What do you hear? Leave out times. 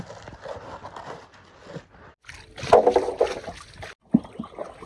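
Steel shovel scraping and scooping through wet gravel and stones in a flooded digging pit, with water sloshing. Irregular scrapes and clatters.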